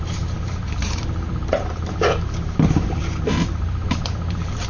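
Soft rustling and a few small clicks of a trading card and plastic card holders being handled, over a steady low electrical hum.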